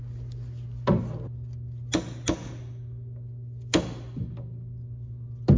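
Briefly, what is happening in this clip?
Small hammer tapping metal on metal on the pin ends of a timing chain connecting link, peening them over to rivet the link on a Mercedes OM642 diesel engine.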